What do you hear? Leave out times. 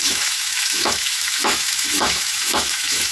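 A kitchen knife chops cabbage on a plastic cutting board.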